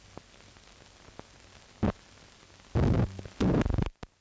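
Noise from an old optical film soundtrack running over blank run-out film: a low steady hiss with scattered clicks and pops, and loud crackling bursts about two seconds in and again from about three to four seconds in. It cuts out sharply near the end.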